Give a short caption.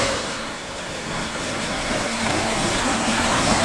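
Rushing water.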